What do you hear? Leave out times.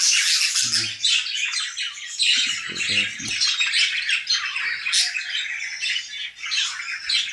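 Many budgerigars chattering and squawking at once, a dense unbroken raspy chorus.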